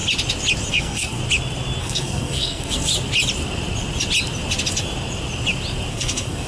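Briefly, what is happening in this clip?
Small songbirds giving quick runs of short, high chip notes throughout, over a steady high-pitched insect trill.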